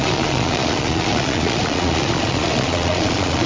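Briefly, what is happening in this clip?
Envelope-making machines running steadily: a dense, continuous mechanical clatter over a low hum.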